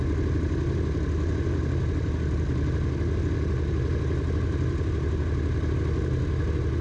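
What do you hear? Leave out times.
Sport motorcycle engine idling steadily in neutral, warmed up to running temperature.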